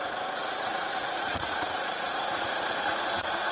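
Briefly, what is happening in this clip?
Rental go-kart's engine running hard, its pitch rising and falling as the throttle is worked through corners and straights, over a steady hiss of road and wind noise.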